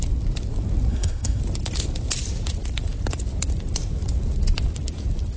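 Wood fire in a fireplace crackling, with irregular sharp pops over a low steady rumble.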